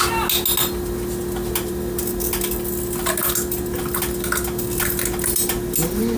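A metal spoon clinks against a glass jar while stirring, then scrapes and taps as cooked tapioca pearls are spooned out of a wire mesh strainer into the jar. The clinking is sharpest at the start and again in a quick cluster near the end, with a steady low hum underneath.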